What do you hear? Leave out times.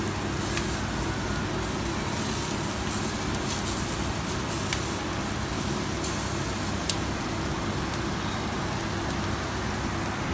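Commercial gas yakitori grill running steadily, its burners giving a constant rush and hiss, with skewered chicken sizzling over the heat. A few sharp clicks stand out.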